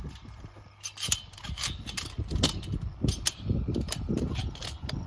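Tall weeds being pulled by gloved hands from around a fence post: leafy rustling with a quick run of sharp snaps and clicks, thickest from about a second in to near the end.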